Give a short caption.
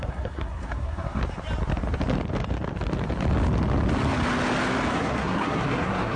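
Ferrari 458's V8 engine running under heavy wind rush on the microphone of a car pacing it at speed.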